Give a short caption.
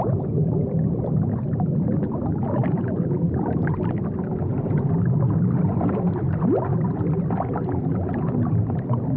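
Aquarium water bubbling and gurgling: a low, steady gurgle with frequent small bubble pops.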